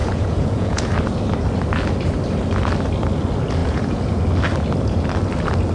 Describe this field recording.
a few hours later, in the dark... (Sony PCM D50, Primo EM172)